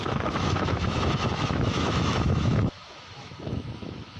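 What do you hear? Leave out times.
Passenger train running at speed: wheel and track rumble with wind blowing hard across the microphone.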